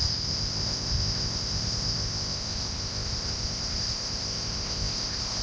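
Insects trilling steadily in one continuous high-pitched drone, with a faint low rumble beneath.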